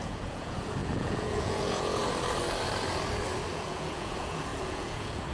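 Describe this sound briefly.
Steady low rumble of city traffic.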